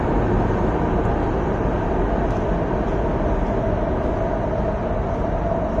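MTR East Rail Line R-Train running away into the tunnel as an empty train after terminating. It makes a steady rumbling noise that eases off slowly, and a steady whine comes through in the second half.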